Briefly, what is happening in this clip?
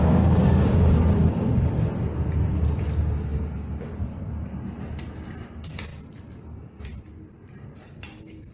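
Stainless fork and spoon clinking and scraping against a ceramic plate while twirling spaghetti.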